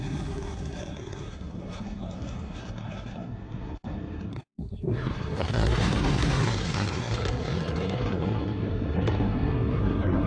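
Roar of missile rocket motors at launch, with a slowly shifting, phasing tone. The roar breaks off briefly about three and a half seconds in. A louder roar starts suddenly about five seconds in and eases off slowly.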